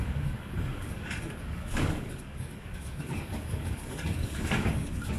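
Tourist road train rolling slowly along a street: a steady low rumble of its engine and wagons, with a few knocks and rattles from the carriage, one about one and a half seconds in and a pair near the end.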